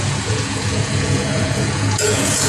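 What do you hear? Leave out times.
Steel spatula scraping and tapping against a small iron kadai as raw mango pieces are stirred in a bubbling, sizzling sugar syrup. The scrapes come at uneven intervals.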